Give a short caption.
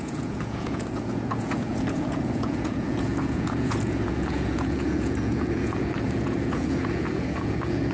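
Steady low engine hum throughout.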